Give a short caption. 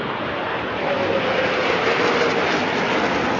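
Formation flyover of two jet aircraft.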